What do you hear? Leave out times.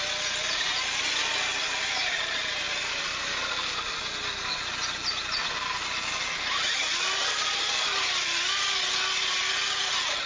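The small 180-size brushed electric motor of a homemade 1:16 RC drift car whines, its pitch rising and falling as the throttle changes, over a steady hiss.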